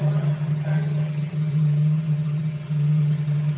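A steady low-pitched hum, one unchanging tone, with faint voices in the background that fade out about a second in.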